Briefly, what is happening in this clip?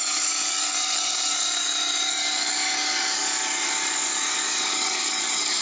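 Vertical metal-cutting band saw running with its blade in a sheet-metal plate, sawing through it.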